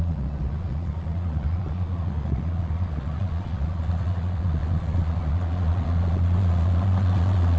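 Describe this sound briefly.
MBTA Commuter Rail diesel locomotive approaching and passing beneath.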